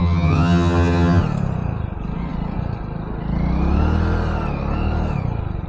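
Hero Splendor motorcycle's single-cylinder four-stroke engine revved hard twice, the pitch rising and falling each time, as the rear wheel spins in mud.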